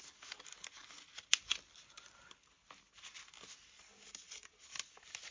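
Paper pages rustling and crinkling as a folded signature is handled and pushed under the twine binding strings of a handmade journal, with scattered light taps and one sharp click about one and a half seconds in.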